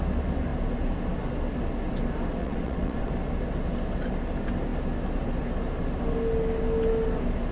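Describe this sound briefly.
Bus engine running, heard from inside the passenger cabin as a steady low rumble.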